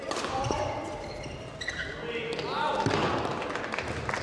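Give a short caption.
Badminton doubles rally.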